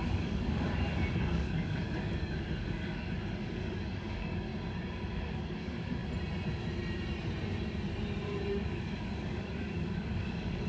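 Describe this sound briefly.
Norfolk Southern freight cars rolling past, their steel wheels clattering steadily over the rail joints.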